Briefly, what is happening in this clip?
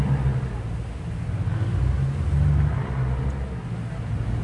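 Loud low rumble of boat engines that swells and eases, over the rush of a ship's wake water and wind on the microphone.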